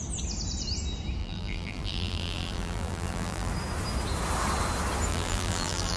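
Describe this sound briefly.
Outdoor nature ambience.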